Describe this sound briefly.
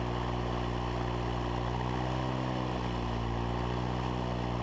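Light aircraft's piston engine and propeller running at taxi power, heard from a camera under the wing.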